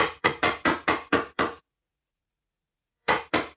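Mallet striking a wood chisel to square the corners of a recess in cherry: a quick run of seven sharp taps, about four a second, then a pause and three more taps near the end.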